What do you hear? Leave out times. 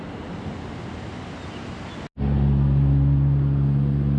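Rushing water of a shallow, rocky river, a steady hiss.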